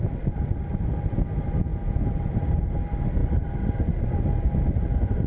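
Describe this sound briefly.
Motorcycle engine running steadily while riding along a road, its note holding one even tone, with a heavy low rumble of wind on the microphone.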